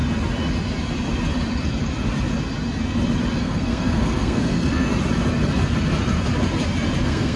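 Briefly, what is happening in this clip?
Loaded coal cars of a Union Pacific freight train rolling past close by: a loud, steady rumble and rattle of steel wheels on the rails.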